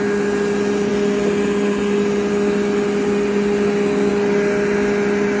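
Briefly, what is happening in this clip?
Roborock S5 robot vacuum running on carpet: a steady motor hum from its suction fan and brushes.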